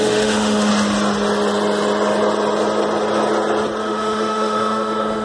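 Ski-Doo Elite twin-track snowmobile with a Formula 700cc two-stroke twin engine running at speed as it drives past. It is a steady, high engine note, loudest about half a second in, then slowly fading as the sled pulls away.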